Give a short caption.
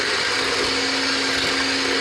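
Electric hand mixer beating oil, sugar and eggs in a plastic bowl.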